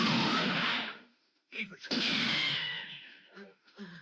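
A person's anguished, wailing cries of pain: a long cry that fades about a second in, a short one, then another long cry whose pitch falls away.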